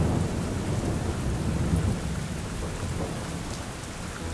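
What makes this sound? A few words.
thunderstorm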